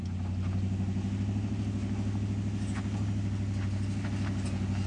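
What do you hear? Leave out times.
A pickup truck's engine runs at low speed under load as it tows a loaded car trailer along a rough dirt road and passes close by. Gravel crunches and rattles under the tyres.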